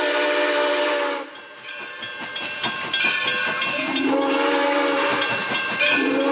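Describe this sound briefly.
Black River and Western 2-8-0 steam locomotive No. 60 blowing its chime steam whistle in the long, long, short, long pattern of a grade-crossing signal.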